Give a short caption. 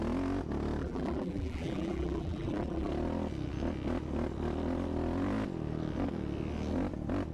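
Yamaha Raptor 700R quad's single-cylinder engine running under load on a dirt trail.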